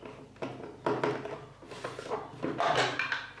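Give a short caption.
Plastic cover of a motor start-stop switch box being worked loose and taken off, with irregular clicks, scrapes and rattles of the plastic case coming in bursts.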